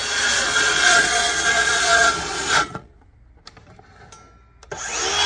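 DeWalt cordless circular saw cutting through an OSB sheet. It cuts for about three seconds, stops for about two, then starts cutting again about four and a half seconds in.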